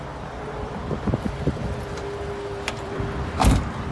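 A faint steady hum with a few light clicks, then one loud thump near the end, typical of a 2003 Honda S2000's door being shut.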